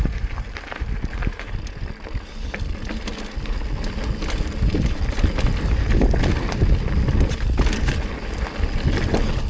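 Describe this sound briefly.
Mountain bike riding fast over rocky dirt singletrack: heavy wind buffeting on the microphone, with tyres rolling over rock and many small rattles and knocks from the bike over bumps.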